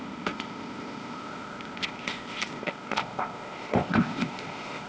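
Handling noise: about a dozen light, irregular clicks and knocks as a handheld camera is moved around, with the two loudest knocks close together about four seconds in.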